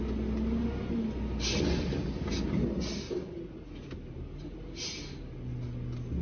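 Roll-off truck's diesel engine running, heard from inside the cab as a steady low drone whose pitch shifts about four seconds in. Several short hisses break in over it.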